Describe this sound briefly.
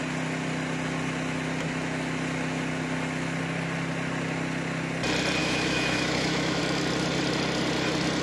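Small petrol engine of a hydraulic rescue-tool power unit running steadily at a constant speed.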